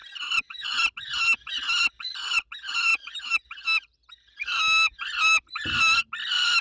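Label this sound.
peregrine falcon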